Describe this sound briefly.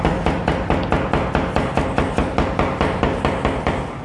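Large knife rapidly chopping tomatoes, onion and parsley on a plastic cutting board.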